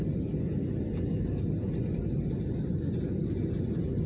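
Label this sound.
airliner cabin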